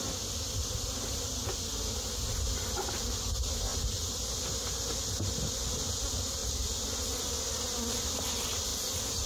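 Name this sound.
cicada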